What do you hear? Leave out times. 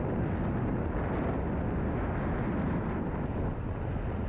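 Strong wind buffeting an action camera's microphone, a steady low rumble, over water churning where the spillway current meets the bay.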